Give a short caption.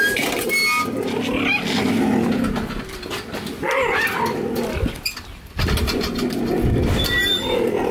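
Cheetahs calling as food is brought to their pens.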